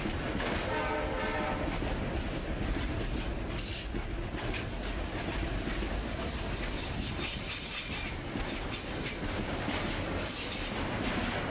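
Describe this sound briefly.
Freight wagons rolling past close by: a steady loud rumble of wheels on rail with a rhythmic clatter over the rail joints.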